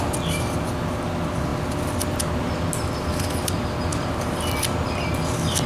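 Carving knife paring wood from a bandsaw-cut block, a series of short crisp cuts at irregular intervals, over a steady low background hum.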